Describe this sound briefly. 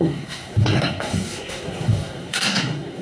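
Tools and parts being handled on a washing machine's top panel: a series of irregular knocks and clatters.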